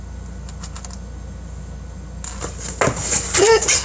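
Cardboard mug-cake box and its packaging being handled: a sharp knock about three seconds in among clicks and crackling rustles, after a stretch of steady low hum.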